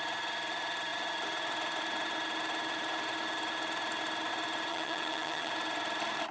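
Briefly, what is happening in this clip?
Scattered clicks and knocks of handling.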